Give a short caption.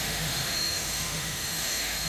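Table saw ripping a sheet of quarter-inch plywood, the blade's loud cutting noise over the steady hum of the saw motor.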